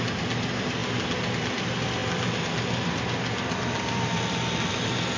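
KATO E259 Narita Express N-scale model train running around the track: a faint, steady rolling sound with a low motor hum.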